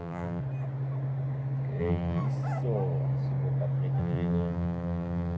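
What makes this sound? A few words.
puppy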